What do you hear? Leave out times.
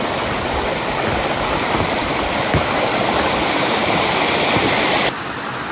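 Steady rush of a cascading mountain stream at a small waterfall, slowly getting louder.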